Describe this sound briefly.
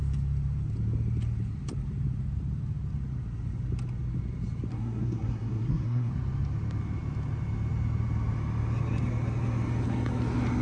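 Car engine and road noise heard from inside the cabin.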